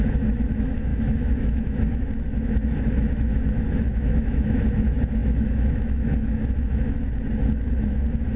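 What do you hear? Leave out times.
John Deere S680 combine running steadily while harvesting corn, heard from inside the cab: a constant low drone of the engine and threshing machinery.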